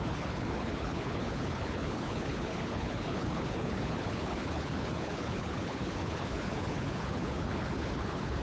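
Steady rushing noise of ocean surf and wind, an even roar with no breaks.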